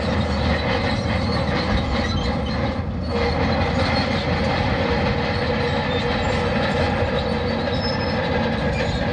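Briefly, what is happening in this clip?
Shantui crawler bulldozer working, its steel tracks squealing over the steady run of the engine, with two brief dips in level.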